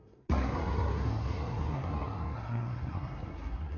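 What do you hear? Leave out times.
A faint steady hum.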